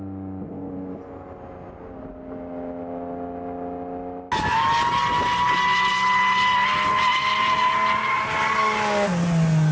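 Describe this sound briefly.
Porsche 718 Cayman GT4 RS's naturally aspirated flat-six engine running on track, its pitch rising and falling with the revs.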